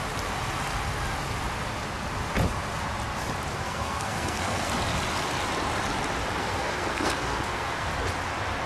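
Steady outdoor rumble and hiss of road traffic, with a sharp knock about two and a half seconds in and a fainter tick about six and a half seconds in; it stops abruptly near the end.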